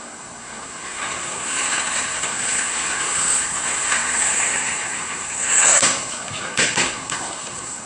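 Rotary cutter blade rolling through silk brocade along a metal ruler on a cutting mat: a faint, even cutting noise for several seconds. Then a few sharp clicks as the cutter is set aside.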